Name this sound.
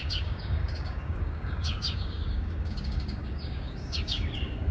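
bird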